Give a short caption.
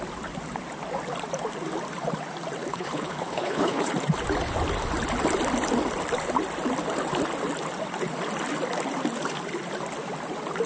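Fast river in spate, a steady wash of flowing water close by. A low rumble comes and goes.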